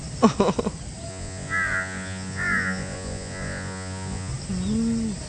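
Crows cawing in a tree: a loud, harsh call in the first second, then short, quieter caws about two and three seconds in.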